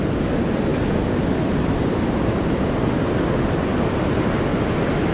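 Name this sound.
ocean surf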